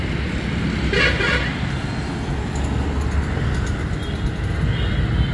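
Roadside traffic: a steady low rumble of passing truck and vehicle engines, with a short vehicle horn toot about half a second in.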